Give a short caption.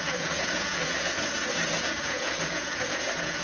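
2009 Toyota Corolla four-cylinder engine being cranked over by its starter with the injectors disconnected, so it does not fire.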